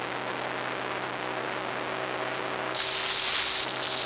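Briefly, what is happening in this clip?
Motorcycle running at a steady highway speed of about 145 km/h, its engine holding one note under heavy wind rush.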